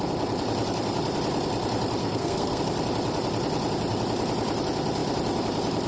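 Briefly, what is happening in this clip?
Multi-needle embroidery machine stitching a logo at speed: a rapid, steady clatter of needle strokes that does not let up.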